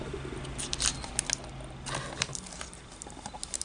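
Clear protective plastic film on an external hard drive crinkling as the drive is handled and turned, with scattered crackles and light clicks.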